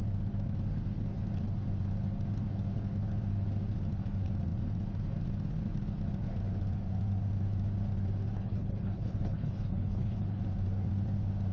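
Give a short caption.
Tractor engine and PTO-driven forage harvester running steadily under load while chopping standing corn, heard from inside the cab.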